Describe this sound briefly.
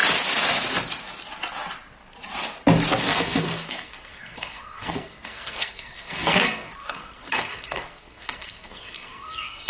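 Crumpled tissue-paper packing rustling and crinkling as a new sandal is unwrapped by hand from its shoebox, in irregular bursts.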